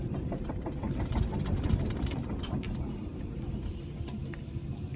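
Cat 312E L excavator's diesel engine running steadily under hydraulic load while its Herder mowing bucket cuts grass, with a run of rattling clicks over the first few seconds.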